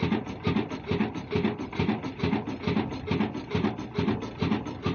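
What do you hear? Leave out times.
Old single-cylinder horizontal stationary diesel engine with large flywheels running at a steady speed, its exhaust beating in an even, quick rhythm.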